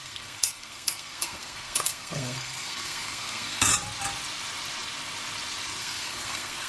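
Soaked chana dal deep-frying in hot oil in a kadai: a steady, busy sizzle. Metal ladles clink against the pan several times, loudest about three and a half seconds in. The sizzle has not yet died down, the sign that the dal is not yet crisp.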